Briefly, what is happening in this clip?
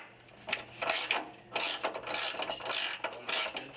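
Hand ratchet clicking in repeated strokes on a 24 mm bolt of a Land Cruiser's rear trailing arm, as the bolt is worked loose.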